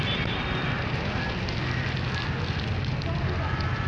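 Steady outdoor ambience with a low, rumbling wind noise on the microphone, broken by one sharp click about half a second in.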